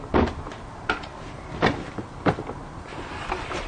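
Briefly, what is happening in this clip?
Hard plastic parts of a Hoover Turbopower 3 upright vacuum's bag compartment and pre-filter housing being handled, with the motor off. About eight separate clicks and knocks.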